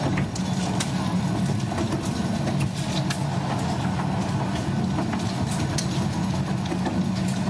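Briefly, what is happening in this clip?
Fair train ride running steadily from on board: a constant engine drone with many short clicks and rattles from the moving cars.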